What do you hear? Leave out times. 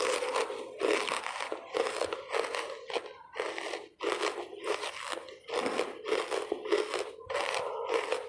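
Close-miked chewing of lumps of charcoal: a quick run of crisp, dry crunches.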